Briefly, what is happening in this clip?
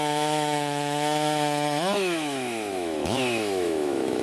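Ported Husqvarna 390 XP two-stroke chainsaw making test cuts through a log.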